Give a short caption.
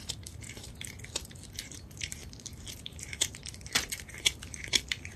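A domestic cat chewing raw goose neck, with wet tearing and crackling and sharp crunches of its teeth.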